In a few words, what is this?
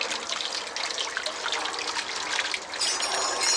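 pond water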